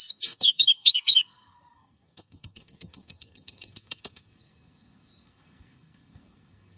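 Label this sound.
thrush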